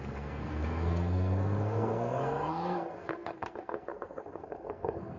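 A car accelerating away, its engine note rising steadily for about three seconds. As the throttle is lifted, the engine drops away into a quick run of sharp pops.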